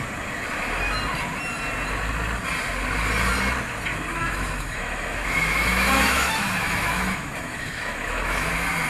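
Caterpillar wheel loader's diesel engine working under load, its note rising and falling as the log grapple lifts logs off a truck trailer, with a hiss about five and a half seconds in.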